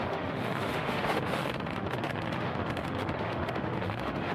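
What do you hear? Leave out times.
Moped-class scooter riding at steady speed, its engine and CVT drive (fitted with a larger performance front variator and 8 g rollers) buried under loud, constant wind rushing over the handheld phone microphone.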